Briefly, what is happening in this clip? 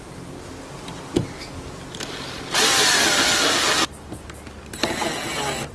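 Cordless drill driving a screw through a metal drawer slide into plywood.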